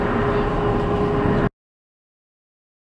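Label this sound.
ferry engine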